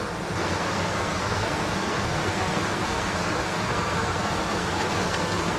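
Steady rushing of river water flowing over a rocky ledge, an even hiss with no breaks.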